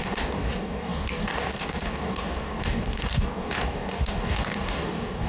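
Aluminium foil takeaway trays being handled, their foil-lined card lids crinkling and peeled open with irregular sharp crackles and clicks.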